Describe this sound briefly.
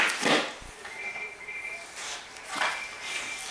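Cardboard box being torn and crumpled by a boxer puppy's mouth: a series of sudden rips and crinkles.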